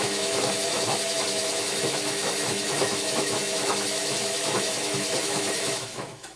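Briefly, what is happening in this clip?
AEG Lavamat Protex L72475FL front-loading washing machine tumbling a wet load mid-wash: the drum motor hums with a steady whine while the laundry sloshes and knocks.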